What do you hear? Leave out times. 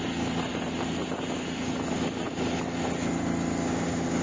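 Boat engine running steadily under way, a constant low hum.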